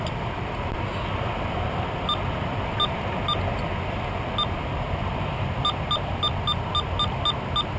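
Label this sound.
beeps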